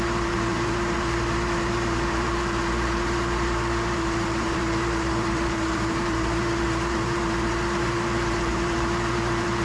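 Two John Deere tractors running steadily under PTO load, one driving the silo blower and one the self-unloading forage wagon as haylage is fed into the blower. There is a low, steady machine rumble with a steady whine held over it.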